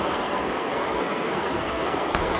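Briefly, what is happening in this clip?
River water rushing steadily, with a couple of faint ticks.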